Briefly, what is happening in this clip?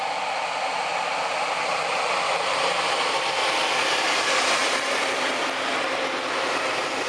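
PKP Intercity EU44 Husarz electric locomotive rolling slowly past with its coaches: a steady running noise of the locomotive and wheels, growing a little louder as the locomotive comes alongside.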